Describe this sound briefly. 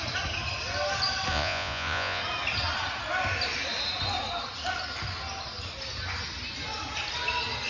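Basketball being bounced on a hardwood gym floor during play, with indistinct voices of players and spectators, all echoing in the large gym.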